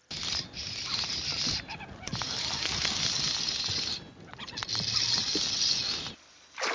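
Steady high-pitched insect buzzing, breaking off briefly three times.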